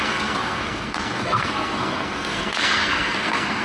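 Ice hockey play: sharp knocks of sticks and puck at the start, about a second in and about three-quarters of the way through, the last followed by a hissing scrape like skates on ice, over the steady background of the rink.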